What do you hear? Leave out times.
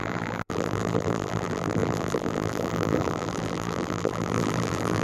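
Grimme SE 260 potato harvester working behind a Deutz-Fahr Agrotron 130 tractor, engine and machinery running steadily.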